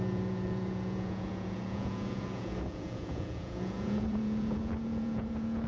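Yamaha 300 hp outboard motor at full throttle, pushing the boat hard out of the hole, over a rush of wake and wind on the microphone. The engine's pitch steps up about four seconds in. With the engine trimmed fully down, the propeller bites the water without ventilating.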